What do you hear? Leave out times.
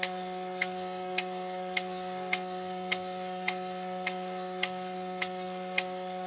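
Bucket milking machine running on a cow.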